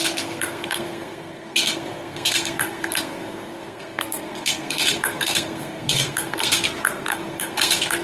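Computer keyboard keys and mouse buttons clicking in irregular runs with short pauses, over a faint steady hum.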